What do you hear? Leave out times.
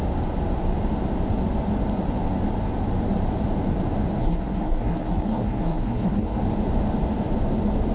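A car driving along, a steady low rumble of engine and tyre noise that carries on without a break.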